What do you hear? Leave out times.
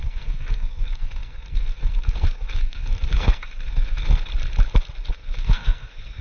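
Specialized Stumpjumper FSR mountain bike rolling down a rough dirt trail, heard from a camera mounted on the bike: a loud, steady low rumble with frequent knocks and rattles as the bike runs over the ground.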